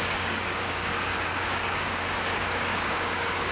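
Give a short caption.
A steady machinery hum with a broad rushing noise, unchanging throughout.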